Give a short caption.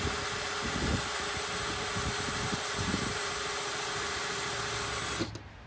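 Cordless drill running steadily, boring out a bigger bolt hole in the truck's rusty steel mirror bracket.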